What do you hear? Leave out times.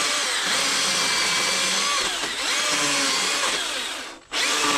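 Milwaukee M18 Fuel 2727-20 battery chainsaw running in long bursts while cutting branches of a felled tree. Its electric motor whine dips in pitch and recovers as the chain bites into the wood. It stops briefly several times as the trigger is let off.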